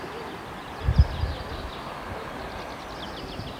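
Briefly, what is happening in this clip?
Small birds calling faintly.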